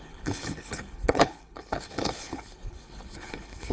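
Packaging being handled: irregular rustles and clicks of plastic and cardboard, with a sharper knock about one and a half seconds in.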